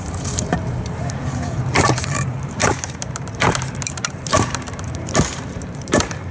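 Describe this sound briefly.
A TOPS Bushcrafter Kukuri 7 kukri, a heavy 1095 carbon-steel blade, chopping a notch into a wooden branch.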